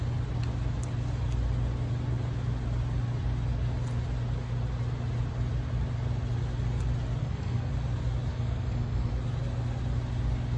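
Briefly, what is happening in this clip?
A steady low mechanical hum from a running motor.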